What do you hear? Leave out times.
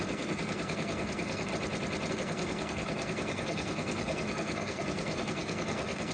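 Brother PR1050X ten-needle embroidery machine stitching lettering.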